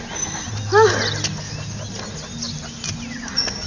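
A dog giving two short whining yelps, each rising then falling in pitch, about a second apart.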